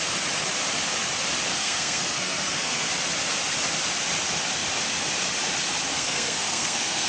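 Waterfall on a mountain stream, the falling water making a steady, even rush.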